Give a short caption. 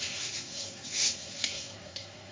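Audi RS6 (C5) torque converter being worked off its shaft and slid out of the gearbox bell housing: metal scraping and clinking.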